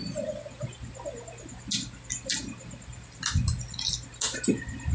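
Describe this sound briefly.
Close-miked eating of braised pork hock.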